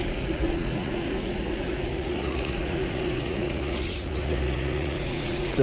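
Spinning reel cranked steadily, its gears whirring close by, as a hooked peacock bass is reeled in.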